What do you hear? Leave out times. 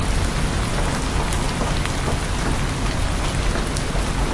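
Cold, hard spring rain falling steadily, with many individual drops ticking sharply on nearby surfaces.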